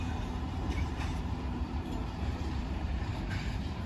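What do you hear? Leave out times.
Freight train of loaded hopper wagons rolling past behind a diesel locomotive: a steady deep rumble with the wheels clicking over rail joints at irregular intervals.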